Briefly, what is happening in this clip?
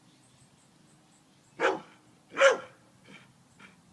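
Dog barking.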